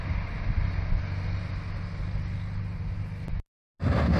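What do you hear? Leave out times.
Sentinel S4 steam waggon on the move.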